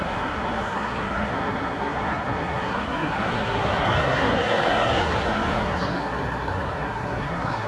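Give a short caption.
Steady rumble of road traffic, with a few faint, short high chirps.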